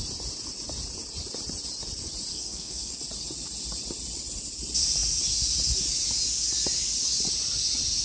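Summer cicadas droning in a dense high-pitched chorus that suddenly grows louder about four and a half seconds in, pulsing slightly, with faint footsteps beneath.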